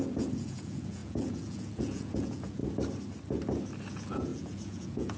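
Marker pen writing on a whiteboard: irregular short taps and scratches from the pen strokes, about two a second.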